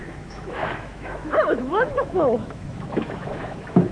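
A woman's excited wordless voice, quick rising and falling cries like laughter, about halfway through, over water splashing around a swimmer in a pool.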